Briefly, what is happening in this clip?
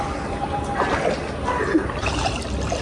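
Swimming pool water lapping and trickling quietly, with a few small splashes and clicks.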